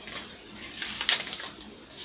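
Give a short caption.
Paper and card pages of a handmade journal being turned by hand: soft rustles with a few sharp flicks.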